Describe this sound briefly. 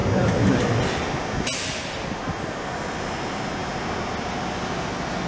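Miami Metromover people-mover cars running.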